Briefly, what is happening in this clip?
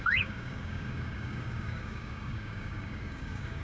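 Honda Gold Wing 1800's flat-six engine and road noise as it rides in a group of motorcycles.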